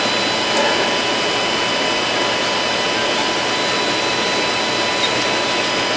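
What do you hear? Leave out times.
Steady electrical hum with a faint high whine.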